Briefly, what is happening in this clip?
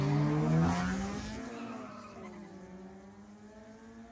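A street-race car accelerating hard.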